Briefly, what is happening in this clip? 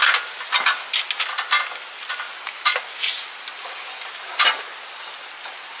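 Irregular light clicks, clanks and rattles as an aluminium stepladder and a long pole are handled and the ladder is climbed, with tools on a tool belt clinking; the clatter comes in clusters with quieter gaps between.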